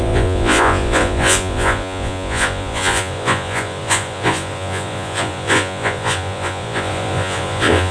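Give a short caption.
A wet spice-and-herb marinade being stirred around a plastic mixing bowl.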